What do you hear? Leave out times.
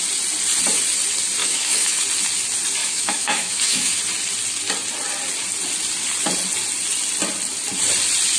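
Semolina-coated mackerel shallow-frying in oil in a non-stick pan, sizzling steadily, with scattered taps and scrapes of a steel spatula against the pan as the fish are pressed and turned.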